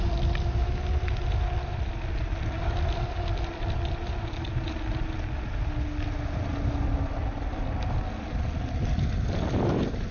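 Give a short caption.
Wind buffeting the microphone of a camera moving along a road, a heavy steady rumble.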